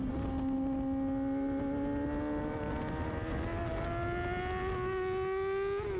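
Sport motorcycle engine at full throttle on track, its revs climbing steadily, then dropping sharply and levelling off near the end. Heavy wind noise on the microphone runs underneath.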